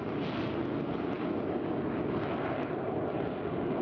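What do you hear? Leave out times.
A USAF F-15E Strike Eagle's twin turbofan jet engines passing low along a valley: a loud, steady jet rumble whose higher hiss slowly fades as the aircraft draws away.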